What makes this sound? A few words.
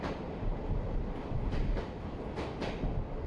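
train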